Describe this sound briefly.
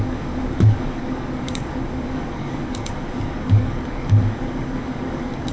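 Scattered clicks from a computer mouse and keyboard at a desk, about eight in all at uneven intervals, some in quick pairs, several with a soft low knock. A faint steady hum runs underneath.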